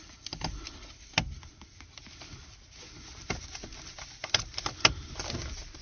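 Plastic ignition-harness connector being worked loose and unplugged by hand: scattered sharp plastic clicks and rattles, several in quick succession about four and a half to five seconds in.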